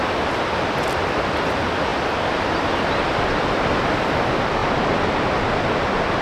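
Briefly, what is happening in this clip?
Steady rush of flowing water at an even level throughout.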